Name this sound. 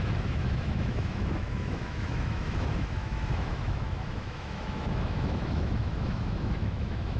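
wind noise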